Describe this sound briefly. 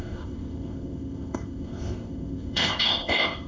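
Ceramic plate and stainless steel mixing bowl knocking together as sliced onions are tipped into the flour: a few light taps.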